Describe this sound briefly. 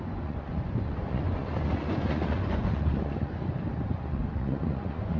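Manifest freight train rolling past with a steady rumble of wheels on rail.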